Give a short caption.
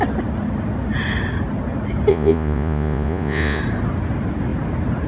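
Steady low outdoor rumble, with a few brief, faint high-pitched sounds and soft clicks over it.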